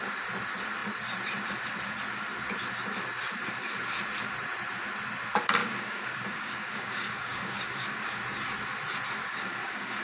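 Butter sizzling and crackling steadily as it melts and foams in a nonstick frying pan, with a wooden spatula spreading it across the pan. A short louder clatter comes a little past halfway.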